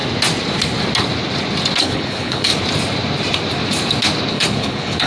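Heavy hail coming down in a steady hiss, with irregular sharp clicks of single hailstones striking a hard surface close by, about two a second.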